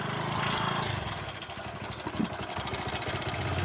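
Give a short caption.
Hero HF Deluxe's 97cc single-cylinder four-stroke engine running just after start-up, with a very irritating timing (cam) chain rattle. The chain has stretched and is slack even with a stiffer tensioner spring fitted.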